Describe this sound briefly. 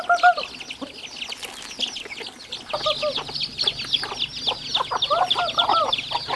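A flock of chickens feeding on scattered corn. Chicks cheep in a rapid, constant stream while hens cluck.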